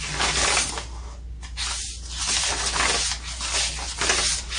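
Pages of a handmade journal of coffee-dyed paper being turned and handled, giving several soft paper rustles.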